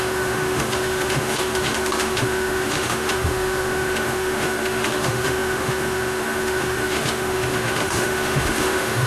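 Scattered light clicks at an uneven pace over a steady electrical hum with two thin, steady tones.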